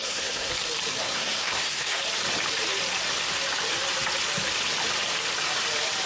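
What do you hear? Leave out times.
Battered chicken deep-frying in hot oil in a Farberware electric deep fryer.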